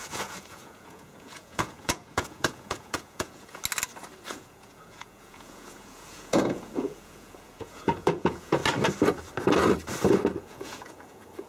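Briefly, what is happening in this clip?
A hand wrench loosening the 15 mm drain plug on a car engine's oil pan.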